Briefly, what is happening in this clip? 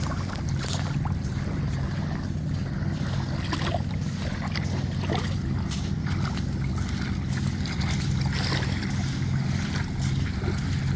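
Steady low drone of a boat engine out on the sea.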